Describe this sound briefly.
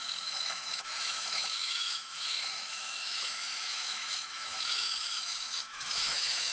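Wood lathe turning an axe-handle blank as a hand-held turning chisel cuts into the spinning wood, throwing off shavings: a steady, loud scraping hiss broken by many short breaks.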